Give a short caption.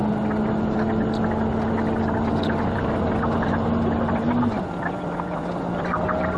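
Diesel railcar engine and running noise heard from inside the train as it pulls away.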